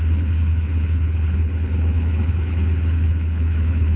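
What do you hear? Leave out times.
Steady low rumble of a car driving along, engine and road noise with no change in pace.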